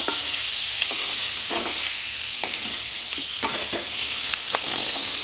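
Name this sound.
frying food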